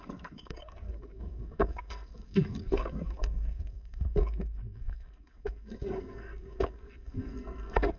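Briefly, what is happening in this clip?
Water heard underwater through a submerged camera: a muffled low rumble of water moving, with gurgling and scattered sharp knocks and clicks, several of them loud.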